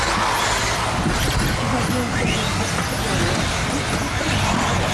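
Radio-controlled racing buggies running around the track: a steady din of small motors and tyres, with a few sharp knocks as the cars hit the track.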